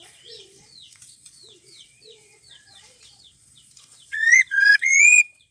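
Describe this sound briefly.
Female white-rumped shama calling.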